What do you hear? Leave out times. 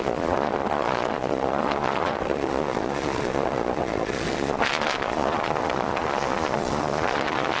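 Wind buffeting the camera microphone during a fast downhill ski run, mixed with the hiss of skis sliding over snow.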